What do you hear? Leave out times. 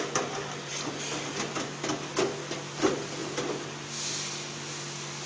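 Steady hum of a running electric fan and fryer.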